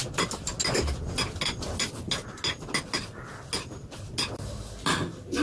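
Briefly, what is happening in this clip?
Metal spoons clinking and scraping against ceramic bowls and plates during a meal: many short, irregular clicks.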